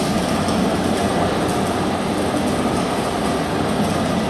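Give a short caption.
Horizontal ribbon mixer running: a steady, loud drone from its electric motor and reduction gearbox, with a few steady hums in it.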